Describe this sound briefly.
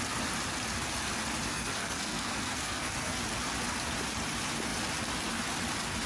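Heavy storm rain pouring down steadily, a continuous even hiss of rain on the ground and foliage.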